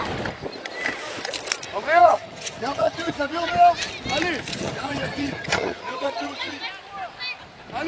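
Children's high voices shouting and calling out across a football pitch, several short calls overlapping and rising and falling in pitch, with a few sharp knocks in between.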